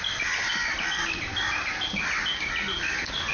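Birds chirping: a steady run of short, high chirps, about three a second.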